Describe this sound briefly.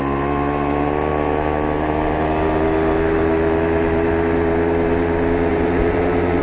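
Fantic Motor Issimo two-stroke moped engine running hard uphill, heard from the rider's seat.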